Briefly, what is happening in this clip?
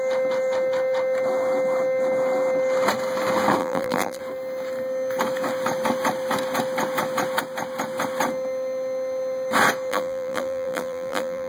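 Brother MFC-J825DW inkjet all-in-one running a black copy.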